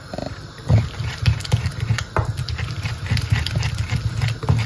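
Wooden pestle grinding pepper and onions against the ridged inside of a clay asanka bowl: irregular rubbing thuds and knocks, several a second, with the sharpest knock about a second in.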